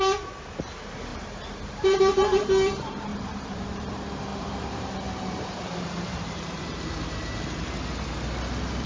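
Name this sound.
truck horn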